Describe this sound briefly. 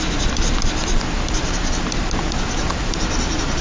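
A pen stylus writing on a tablet surface as words are handwritten: light scratching with many small, sharp ticks of the tip scattered throughout.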